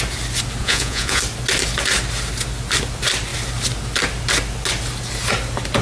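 A tarot deck being shuffled by hand: a quiet run of irregular, crisp card clicks and slaps, about two or three a second.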